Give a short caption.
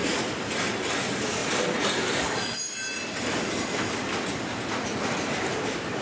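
Intermodal freight cars (truck trailers and containers on flatcars) rolling past at close range: a steady, loud rumble of steel wheels on rail with clicks over the rail joints and thin, high wheel squeals.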